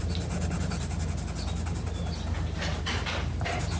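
Coloured pencil shading lightly on paper: faint, quick scratchy strokes, a little stronger about two and a half seconds in, over a low steady hum.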